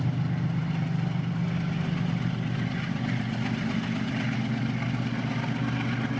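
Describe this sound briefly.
Diesel freight locomotive's engine running with a steady, loud low drone as it hauls a double-stack container train past.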